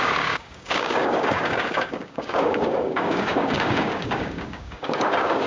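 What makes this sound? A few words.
angle grinder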